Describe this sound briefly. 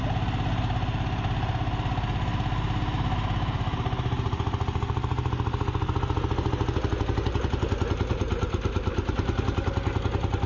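Antique Lanz 24 tractor's single-cylinder engine running at low revs while driving, a fast even train of exhaust beats.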